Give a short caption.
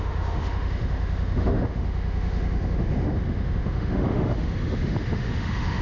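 Honda Africa Twin motorcycle engine running steadily with a deep, continuous rumble and a faint constant whine on top.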